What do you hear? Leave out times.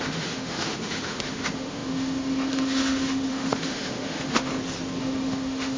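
Crochet hook working yarn through stitches: repeated short rustling scrapes of the yarn against the hook, picked up close by a clip-on microphone, over a steady low hum. A few sharp ticks stand out.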